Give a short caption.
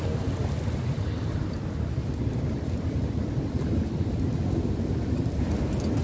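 Street traffic: cars passing along a seaside road, heard from the sidewalk as a steady low rumble.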